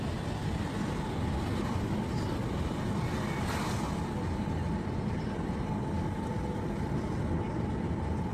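Steady road and engine noise heard from inside a moving car's cabin, with a brief rise in hiss about four seconds in.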